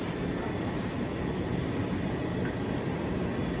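Steady low rumble of supermarket background noise beside an open refrigerated display case, with a faint high steady tone.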